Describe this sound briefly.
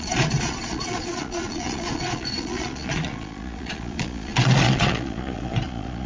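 Komatsu PC78US mini excavator working: its diesel engine runs steadily under load.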